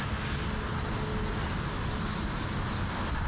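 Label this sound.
background rumble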